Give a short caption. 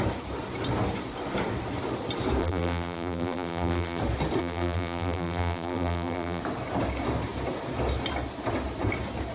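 Siemens iQ700 front-loading washing machine in its wash cycle: the drum turns with a low steady hum as wet laundry tumbles and sloshes in sudsy water, with many irregular clicks and taps.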